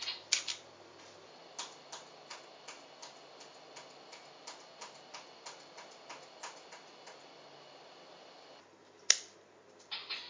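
A run of light, evenly spaced clicks, about three a second for several seconds, then one sharp, louder click and a short rustle near the end.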